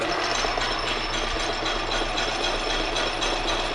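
Atlas 10 metal lathe switched on and running, starting abruptly and then steady, with a faint high whine.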